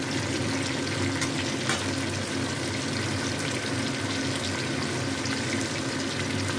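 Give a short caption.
Raw green mango chunks sizzling as they fry in mustard oil in a metal kadai. A metal spatula stirs them, with a sharper knock against the pan now and then.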